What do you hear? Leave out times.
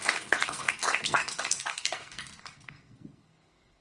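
A small group of children clapping.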